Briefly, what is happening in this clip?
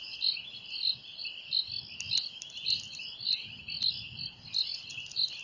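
Night insect chorus.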